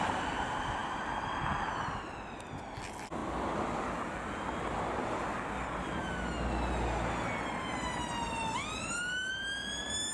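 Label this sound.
siren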